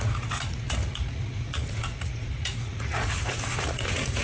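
Irregular light clicks and ticks from a rubber brayer being worked on a gel printing plate loaded with wet acrylic paint. From about three seconds in, a sheet of paper rustles as it is picked up.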